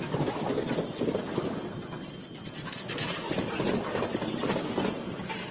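Rail wheels of a Triple Crown RoadRailer train (highway trailers on rail bogies) clacking over a diamond crossing: a run of irregular knocks, easing off briefly about two and a half seconds in and again near the end.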